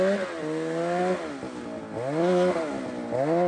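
Snowmobile engine revved in repeated throttle bursts, its pitch climbing and dropping about four times, as a sled works its way down through deep snow toward the stuck sleds.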